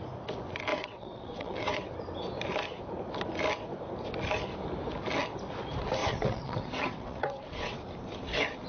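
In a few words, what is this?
hand auger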